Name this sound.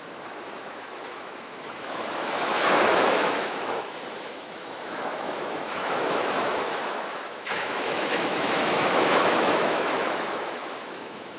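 waves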